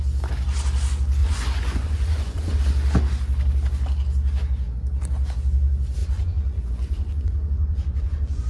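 Steady low rumble with a fast flutter in it, with faint rustling and a few light knocks from handling and movement.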